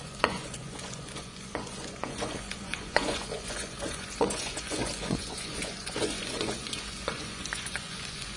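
Wooden spatula stirring diced zucchini in a wok, with scattered light knocks against the pan over a faint sizzle of the zucchini gently frying in oil to soften.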